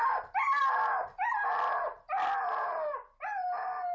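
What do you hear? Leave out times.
A dog howling and whining in a string of about eight short cries, each falling in pitch.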